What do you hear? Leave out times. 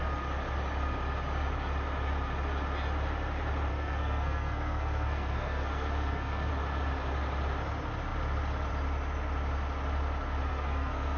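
Heavy-duty rotator tow truck's diesel engine running steadily, with a constant high whine over it.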